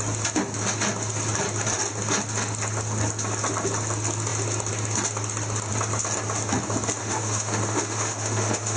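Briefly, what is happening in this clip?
Fishing boat's engine running steadily under way, a constant low hum with a fast mechanical rattle and hiss over it.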